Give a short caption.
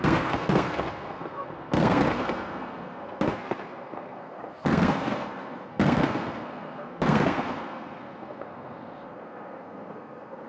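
Aerial firework shells bursting overhead.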